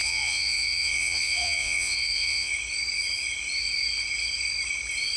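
A steady chorus of insects: several high-pitched trills at different pitches holding on together, with a short swelling note repeating above them about every three-quarters of a second.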